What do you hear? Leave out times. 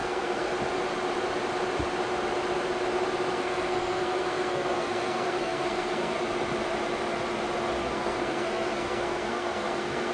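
A steady mechanical whir with a constant low hum running under it, like a fan motor.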